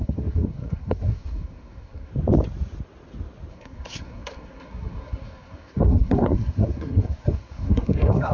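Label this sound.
wind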